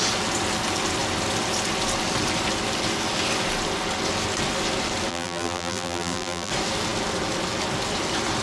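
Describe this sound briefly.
Sliced onions sizzling steadily in a vinegar and brown sugar sauce in a nonstick frying pan.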